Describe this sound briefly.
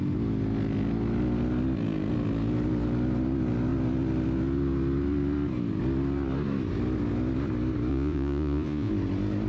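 Dirt bike engine running under way on a rough dirt track, its pitch rising and falling repeatedly as the throttle is opened and closed.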